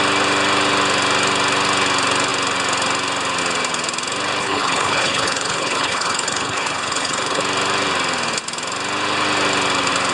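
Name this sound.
lawn mower engine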